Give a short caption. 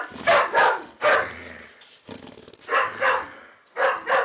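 Clumber spaniel barking over and over, loud short barks in quick runs of two or three with brief pauses between the runs.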